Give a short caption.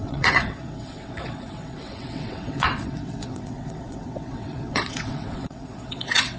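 A metal spoon clicking against plastic idli plates and the batter bowl as dal batter is spooned into the moulds.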